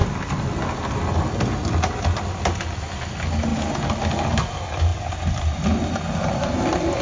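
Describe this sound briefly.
Model railway locomotive running slowly over the track, its wheels clicking irregularly over rail joints and points above a low steady motor hum.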